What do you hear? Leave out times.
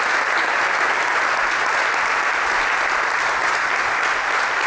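Congregation applauding.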